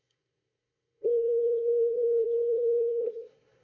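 Telephone ringback tone heard on the calling line: a single steady ring of about two seconds, starting about a second in and cutting off sharply. It means the dialed phone is ringing and the call has not yet been answered.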